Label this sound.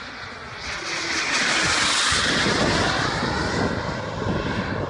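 model jet turbine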